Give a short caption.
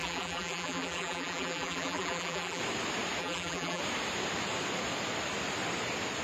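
Dudhsagar Falls in full flow: a loud, steady rush of falling water with no breaks.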